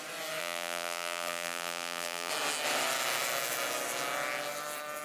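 A pack of Suzuki AX100 two-stroke single-cylinder race motorcycles passing close by, many engines buzzing at high revs together. The sound builds to its loudest about halfway through, then fades as the bikes pull away.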